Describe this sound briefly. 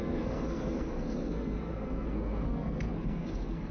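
Road noise inside a moving car's cabin: a steady low rumble of engine and tyres.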